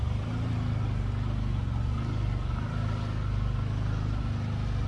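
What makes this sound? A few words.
UTV engine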